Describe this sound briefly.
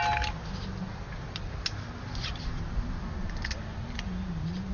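Knife tapping and cracking the shells of boiled balut duck eggs.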